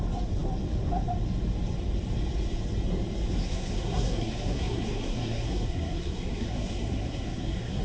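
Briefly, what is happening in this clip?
GWR Grange-class 4-6-0 steam locomotive No. 6880 Betton Grange heard from the footplate.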